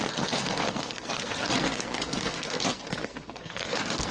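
Clear plastic bags of pillowcases crinkling and crackling as they are handled and pushed down into a cardboard box, with one sharper crack near three seconds in.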